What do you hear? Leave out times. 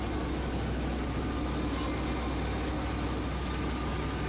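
Gillnet fishing boat's engine running steadily under way, a constant low hum under a wash of water and wind noise.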